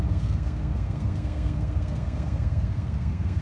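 Steady low hum and rumble of a machine, with a faint constant tone that fades near the end.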